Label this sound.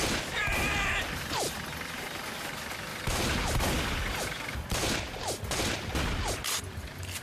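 gunfire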